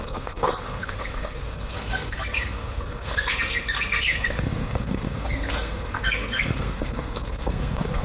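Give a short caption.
Outdoor bush ambience.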